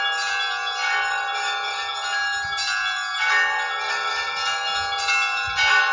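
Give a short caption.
Russian Orthodox church bells ringing a peal: several bells of different pitches struck by hand in a quick, repeating pattern.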